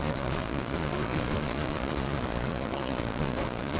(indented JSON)
{
  "title": "Ville Nouvelle, Tunis, Tunesien - tunis, hotel roof, city night ambience",
  "date": "2012-05-04 21:30:00",
  "description": "Standing on the hotel roof facing the building- and streetscape at night. The sound of the city.\ninternational city scapes - social ambiences and topographic field recordings",
  "latitude": "36.80",
  "longitude": "10.18",
  "altitude": "13",
  "timezone": "Africa/Tunis"
}